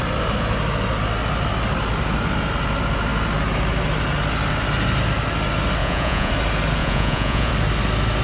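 Engine of a loaded log truck running steadily under load as it crawls through deep mud on a forest slope.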